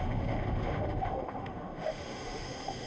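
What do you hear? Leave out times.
Scuba diver breathing through a regulator, heard muffled through the camera's underwater housing.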